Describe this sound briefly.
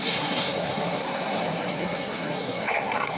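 Firefighting hose nozzle opened.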